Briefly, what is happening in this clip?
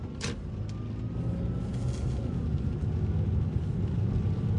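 Car driving, heard from inside the cabin.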